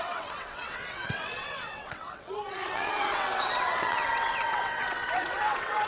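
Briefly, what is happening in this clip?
Players shouting on the field.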